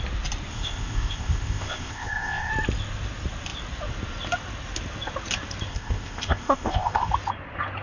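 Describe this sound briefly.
Chickens clucking.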